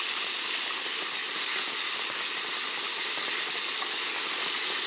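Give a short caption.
Pork belly sizzling in its own fat on a steel griddle, with tongs turning and stirring the pieces.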